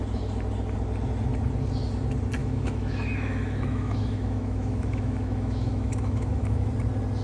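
A steady low mechanical hum, with faint scattered clicks and brief soft squeaky sucking noises as a baby macaque drinks milk from a baby bottle.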